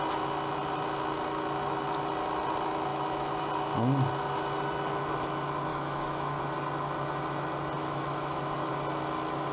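Electric cotton candy machine running, its motor spinning the heated spinner head with a steady hum and whine.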